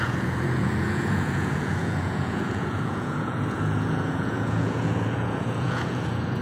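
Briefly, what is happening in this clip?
Street traffic: nearby vehicle engines running steadily, with a few light clicks.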